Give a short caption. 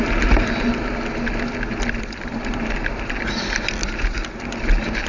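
Mountain bike running fast down a dirt trail: wind buffeting the microphone and tyre rumble on packed dirt, with the bike rattling and several sharp knocks as it hits bumps and jumps.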